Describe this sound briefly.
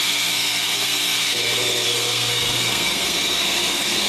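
Ribbon sander (a narrow belt sander) running steadily, its belt sanding the tail of a white myrtlewood carving.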